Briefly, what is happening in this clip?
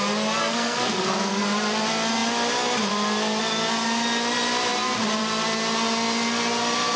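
Racing touring car engines at full throttle, the pitch climbing and stepping through quick upshifts.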